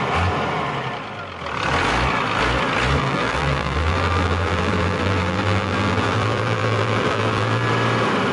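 Isuzu six-cylinder diesel engine running, its injection pump timing just advanced to cure a slight misfire. The sound pulses unevenly at first, swells about one and a half seconds in and holds steady for several seconds before easing back near the end.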